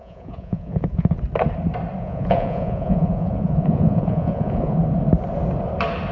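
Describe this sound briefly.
Skateboard wheels rolling on smooth concrete, broken by sharp clacks of the board's tail popping and the board landing.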